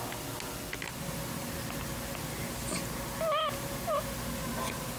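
Newborn miniature dachshund puppy squeaking: a short wavering squeak about three and a half seconds in, then a brief falling one just after. A few faint clicks come earlier.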